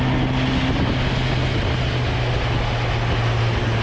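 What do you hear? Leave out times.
Kawasaki Versys 1000 SE's inline-four engine heard on board while riding, its pitch rising under throttle and dropping back at each gear change and roll-off. A steady rush of wind and road noise runs under it.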